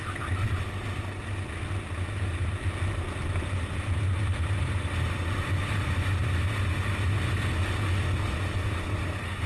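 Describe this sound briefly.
Go-kart engine running steadily as the kart laps the circuit, heard onboard as a loud, even low drone under a constant rush of noise.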